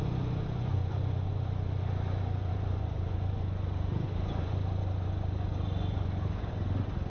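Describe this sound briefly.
Yamaha sport motorcycle engine running as it is ridden through city traffic, its note rising and falling with speed and gear changes, with wind rush on the microphone.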